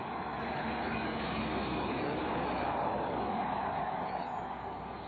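A vehicle passing on the road: a rushing noise that swells to its loudest about two and a half seconds in and then eases off.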